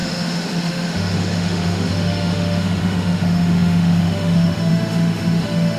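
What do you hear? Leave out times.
Airliner cabin noise while taxiing after landing: jet engines at idle and air noise making a steady hum.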